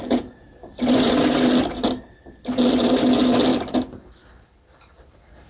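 Industrial single-needle lockstitch sewing machine stitching a seam in short runs: three bursts of about a second each with brief stops between, the last ending about three and a half seconds in.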